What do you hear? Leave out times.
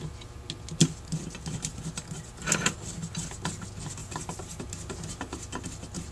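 Screwdriver driving and tightening the screws that hold a Rochester 4GC carburetor's throttle body to its float bowl, while the carburetor is handled on the bench. Scattered small metal clicks and scrapes.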